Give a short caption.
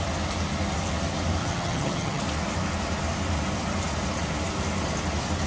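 Prawns and garlic frying in oil in a stainless steel wok, a steady sizzle over a constant low hum, with a wooden spatula stirring them.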